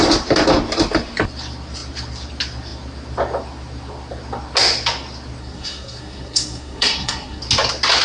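Deep fryer lid being closed with a rattling clatter of clicks and knocks, followed by scattered knocks and clicks of things being handled on a kitchen counter.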